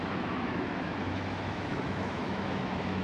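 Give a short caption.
City street traffic noise: a steady wash of passing cars.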